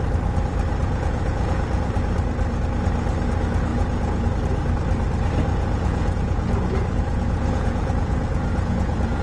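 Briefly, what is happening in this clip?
John Deere 27D mini excavator's diesel engine running steadily while the boom, arm and bucket are worked.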